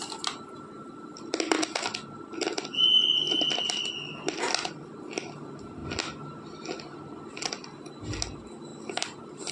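A bunch of white slate pencil pieces being bitten and chewed close to the microphone: sharp, dry crunches at an uneven pace, about one a second. A high steady whistle sounds once for over a second, about two and a half seconds in.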